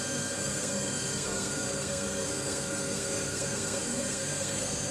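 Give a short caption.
CNC milling machine's spindle cutting an insole blank, with its dust extraction running: a steady, unchanging machine whine and hiss.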